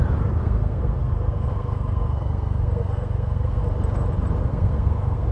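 Motorcycle running along a road, heard from the handlebars as a steady low rumble; a thin whine in its sound drops in pitch in the first second as the bike eases off, then holds steady.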